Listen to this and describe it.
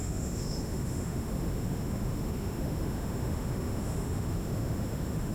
UK Deciduous Woodland in late Winter with wind through trees
Unprocessed wildtrack audio recorded with a Tascam DR-22WL with a Rycote softie on the ground in a woodland in North Somerset (Weston-super-Mare) in late winter. There was a strong wind in the canopy above, which was ebbing and flowing throughout the recording. Buds were just starting to burst on smaller tress and this was recorded at 11AM in the morning, during a lull while no visitors were walking through the area. The surrounding vegetation was mostly large beech trees, with undergrowth of ash and a very big holly bush, from which a European Robin (Erithacus rubecula) was singing. A pretty clean recording, if you're looking for something wind the sound of wind in it, but otherwise the wind is quite loud and might be distracting. A second version was recorded just after this, and is included in this same collection.